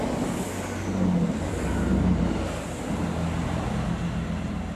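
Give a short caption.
Class 165 Networker Turbo diesel multiple unit running through the station without stopping.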